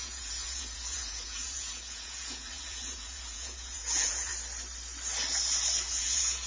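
H2O Mop X5 handheld steam cleaner jetting steam and spitting hot water into a sink: a steady hiss with a low hum beneath, growing louder in spurts from about four seconds in.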